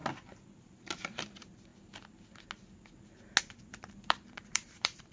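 Plastic back cover of a Samsung Galaxy On5 being pressed onto the phone, a series of small sharp clicks as its clips snap into place, more of them in the second half.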